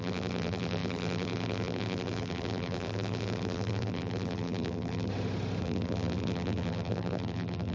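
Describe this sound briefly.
Combine harvester's heavy engine running at a steady speed, a loud, even, low drone that holds without change.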